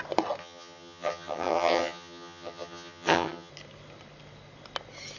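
Metal ladle stirring curry in a pressure cooker: liquid swishing with several clinks and knocks of the ladle against the pot, the loudest about two and a half seconds in.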